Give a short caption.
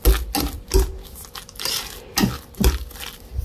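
Wire whisk beating mashed potatoes in a glass dish: an irregular run of clicks and taps as the metal wires strike the glass.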